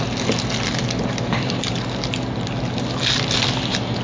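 Close-miked eating sounds: small wet mouth clicks of chewing, then a short crisper crunch about three seconds in as corn on the cob is bitten, over a faint steady low hum.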